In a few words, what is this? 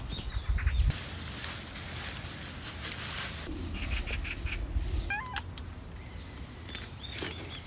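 cat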